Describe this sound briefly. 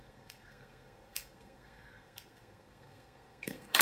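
Scissors cutting hair: a couple of small snips.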